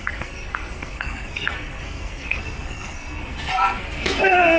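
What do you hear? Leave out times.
Sharp knocks of a tennis ball on a court.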